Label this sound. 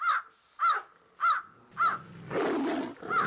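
dog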